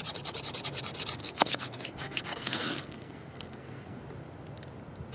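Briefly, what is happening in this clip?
A knife spine scraping a ferrocerium rod in quick rasping strokes to throw sparks into tinder. The strokes come in runs with pauses between.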